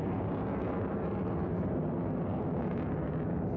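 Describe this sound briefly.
F-35 fighter jet engine roaring loudly and steadily overhead.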